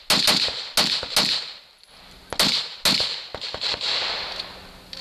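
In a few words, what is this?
gunshot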